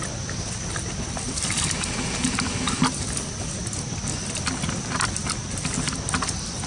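Outdoor background around a group of macaques: a faint steady high-pitched hum over a low haze, with scattered light clicks and rustles, a cluster of them from about one and a half to three and a half seconds in.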